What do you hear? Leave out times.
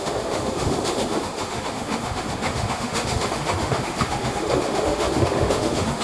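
Heritage railway passenger coach running along the track, heard from an open carriage window: wheels on the rails with wind rush, getting gradually quieter.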